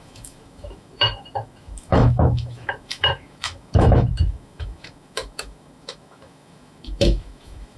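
Wire whisk stirring thick cream-cheese batter in a glass mixing bowl, clinking and tapping irregularly against the glass, with a few heavier knocks.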